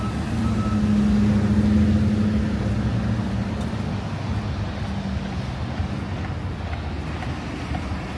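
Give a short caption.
Street traffic.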